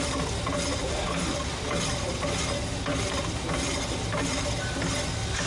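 A setting sleeve adapter being hand-threaded onto the shear mandrel of a Baker 20 setting tool. Gloved hands rub and scrape on the metal sleeve, with a light click roughly every half second as it is turned.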